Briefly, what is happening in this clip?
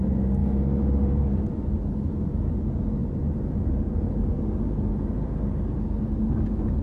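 Peugeot 3008 engine and tyre noise heard from inside the cabin while driving.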